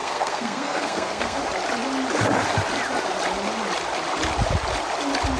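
Water sloshing as a plastic sieve pan of river gravel is swirled and shaken underwater in a shallow stream, over the steady sound of the running stream, with one louder splash about two seconds in.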